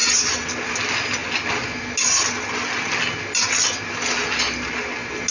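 About five light, sharp clinks of a kitchen utensil against a metal vessel, spaced a second or more apart, over a faint steady low hum.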